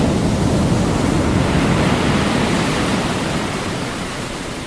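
Sea waves rushing as a steady surf, swelling at the start and fading away over the last couple of seconds.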